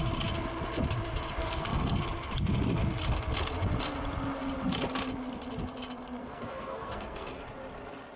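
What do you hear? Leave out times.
Wind buffeting the camera's microphone on a moving electric bike, with a steady whine from the bike's motor underneath.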